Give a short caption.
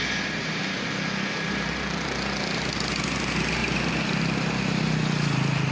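Road traffic passing on a highway: engine and tyre noise from passing vehicles.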